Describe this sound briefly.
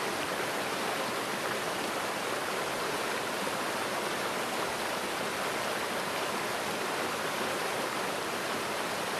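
Small waterfalls and a shallow, rocky forest stream: a steady rush and splash of running water.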